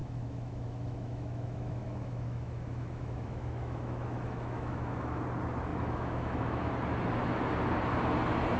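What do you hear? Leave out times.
A steady low hum.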